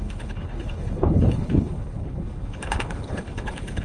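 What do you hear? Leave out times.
Open military Jeep driving on a rough forest road: its engine and road noise run steadily, while the body and fittings rattle and knock over the bumps.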